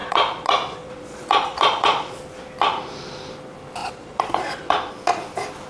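Kitchen knife mincing garlic on a wooden cutting board: sharp chops striking the wood, quick at first (about three a second), then spaced out with pauses, and lighter taps near the end.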